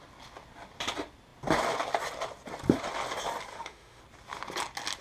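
Rustling and crinkling of packaging being handled, with a brief knock near the middle and a few light clicks near the end.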